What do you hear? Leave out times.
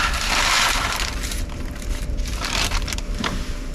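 A thin plastic food bag crinkles and rustles as it is handled and filled with rice and water, with water pouring into it and small clicks and taps.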